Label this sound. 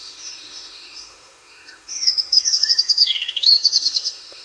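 air rifle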